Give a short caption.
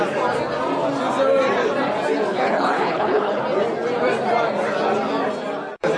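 Many people talking at once in a room: indistinct, overlapping party chatter with no single voice standing out.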